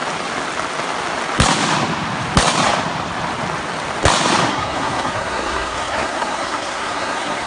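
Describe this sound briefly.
About ten gunshots in uneven strings.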